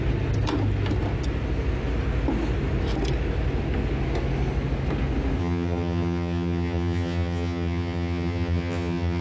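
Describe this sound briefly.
Steady low background hum with scattered clicks and clunks of a steel tool chest and its sockets and ratchet being handled.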